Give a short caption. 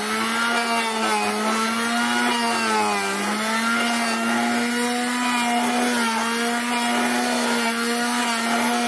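Chainsaw running at high revs.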